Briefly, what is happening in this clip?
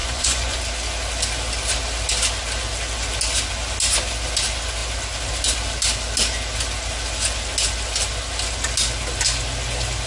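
Potatoes being peeled by hand.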